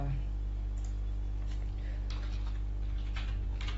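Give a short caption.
Computer keyboard typing: irregular, scattered keystrokes over a steady low electrical hum.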